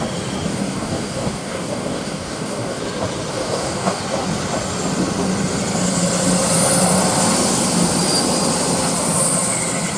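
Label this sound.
electric train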